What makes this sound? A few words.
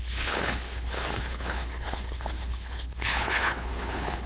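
baking soda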